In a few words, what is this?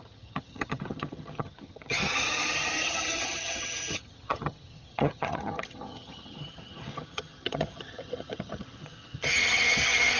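power screwdriver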